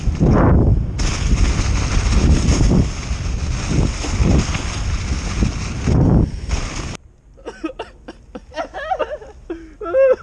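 Mountain bike descending a rough forest trail: wind buffeting the camera microphone and tyres running over leaves and roots, with repeated knocks and rattles from the bike. About six and a half seconds in this cuts off abruptly to quieter people's voices. Near the end the riding noise starts again.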